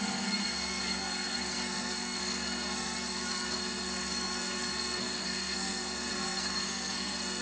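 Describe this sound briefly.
LIP 515 surface grinder running with its grinding wheel spinning, a steady motor hum with a high, even whine.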